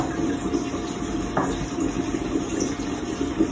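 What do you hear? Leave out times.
Chef's knife slicing mushrooms on a wooden cutting board.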